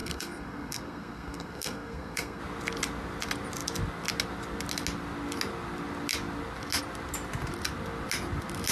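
Obsidian flakes snapping off the edge of a hafted knife blade under a pressure flaker: an irregular string of sharp clicks, some sharper than others, as the edge is pressure-flaked to sharpen it.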